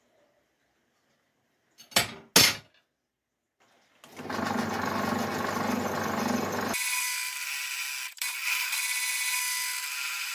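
Two sharp knocks about two seconds in. Then a bench pillar drill starts running. From about seven seconds in, its bit drills speed holes through a steel plate with a steady, harsh high-pitched cutting sound.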